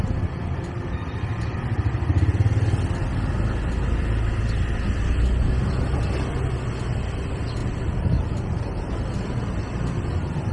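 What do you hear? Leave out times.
Small motorbike engine running steadily while riding along, with road and wind noise.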